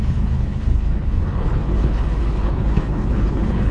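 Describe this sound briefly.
Sailboat's inboard diesel engine running steadily while motoring, a continuous low rumble.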